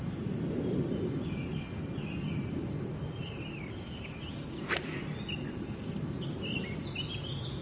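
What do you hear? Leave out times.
Woodland birds chirping and trilling over a steady low rumble.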